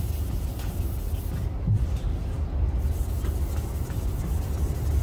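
Dry hand sanding of a painted car fender with K3000 fine-grit abrasive on a foam block and interface pad: a soft, steady rubbing back and forth, with one low thump about one and a half seconds in.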